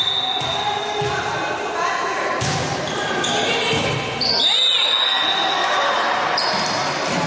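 Volleyball being played in an echoing gym: the ball is hit several times with sharp smacks, and players call out. Two long high-pitched tones stand out, one at the start and one about four seconds in.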